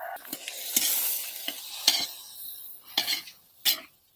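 A metal ladle stirring and scraping chicken pieces in a large wok as they sizzle in hot oil. The ladle scrapes sharply against the wok every half second to a second, and the sound drops away near the end.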